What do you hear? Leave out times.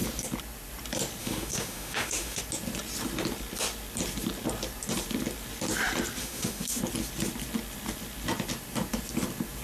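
Scattered clinks and taps of small steel hardware (a Bowflex cable hook, its bolt and bracket) being handled and unbolted with a nut driver.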